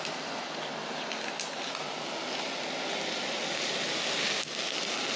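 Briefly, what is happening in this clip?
Peppers, onions and meat sizzling in two small frying pans on canister backpacking stoves, a steady hiss of frying mixed with the burners, with a few light clicks of a spatula and tongs against the pans.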